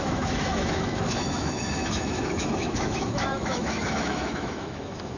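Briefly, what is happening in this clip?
Škoda 15T low-floor tram passing close by: a steady rumble of wheels on the rails.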